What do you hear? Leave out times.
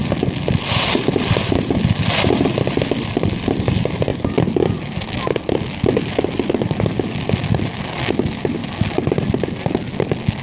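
Fireworks grand finale barrage: aerial shells bursting in rapid, overlapping bangs and crackling.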